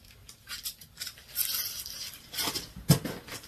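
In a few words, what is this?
packaging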